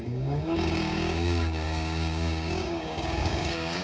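Drag cars' engines revving hard and held at high revs on the start line, the pitch wavering, then dipping and climbing again near the end.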